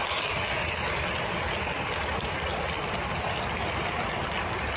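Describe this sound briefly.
1954 American Flyer S-gauge steam locomotive and its train of freight cars.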